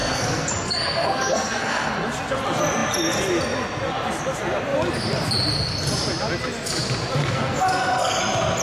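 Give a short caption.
Futsal ball being kicked and bouncing on a wooden sports-hall floor, with players calling out, all echoing in a large indoor hall.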